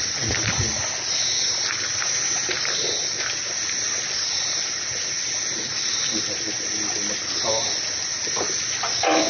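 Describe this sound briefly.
Steady high-pitched outdoor hiss with scattered knocks and clunks as a red hydraulic ram pump is handled and set down on concrete.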